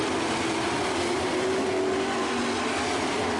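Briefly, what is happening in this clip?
Dirt-track Pro Stock race cars' V8 engines running around the track together, a loud continuous roar whose pitch wavers up and down as the cars accelerate and lift through the turns.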